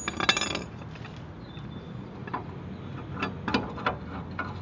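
Small metal clicks and clinks of a kickstand pivot pin and bracket being handled and worked into the kickstand mount of a motorcycle: a quick run of clicks in the first second, then scattered single taps.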